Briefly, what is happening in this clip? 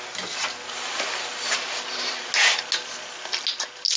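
Hand-tool work on cast-iron engine parts during disassembly: irregular metal scraping and rubbing, with scattered sharp clicks and knocks.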